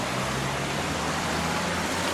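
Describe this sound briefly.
Town-centre road traffic.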